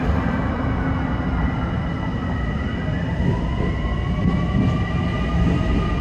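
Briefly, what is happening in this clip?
A train passing.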